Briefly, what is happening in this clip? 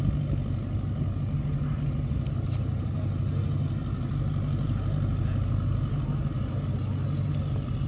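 Offshore racing powerboat's inboard engines running at low speed, a steady deep rumble that holds the same pitch throughout without revving.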